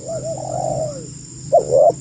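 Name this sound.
dove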